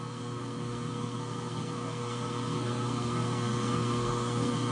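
Steady electrical hum with a faint hiss, creeping slightly louder; no other sound.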